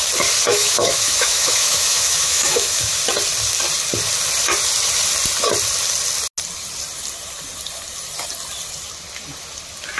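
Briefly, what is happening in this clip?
Sliced onions and garlic sizzling in hot oil in a stainless steel kadai, with a metal spoon scraping and clacking against the pan as it stirs.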